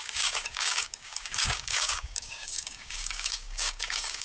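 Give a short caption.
Hands squeezing and pulling apart thick orange slime, with a dense run of crackling, tearing clicks.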